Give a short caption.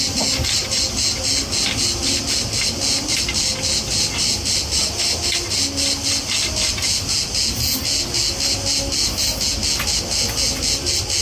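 Insects shrilling in a continuous high chorus that pulses rapidly and evenly.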